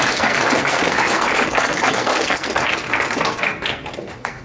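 Audience applauding: dense clapping that thins out to a few scattered claps and fades away near the end.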